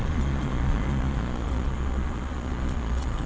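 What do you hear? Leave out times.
Steady engine hum and tyre-on-road rumble of a car driving at a constant speed, heard from inside the cabin.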